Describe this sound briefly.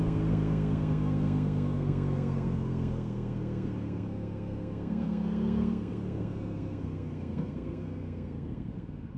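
Aprilia Tuono 660's parallel-twin engine heard from on board.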